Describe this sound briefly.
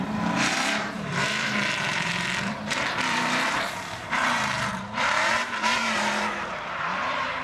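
Drift cars sliding through corners, engines revving up and down over and over while the tyres squeal and scrub.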